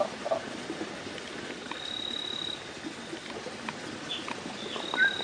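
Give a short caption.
Frog and insect calls.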